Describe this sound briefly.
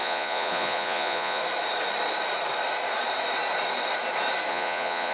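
Small electric hydraulic pump of a 1/14-scale radio-controlled tipper truck running steadily with a high whine as the ram lifts the tipper trailer's body.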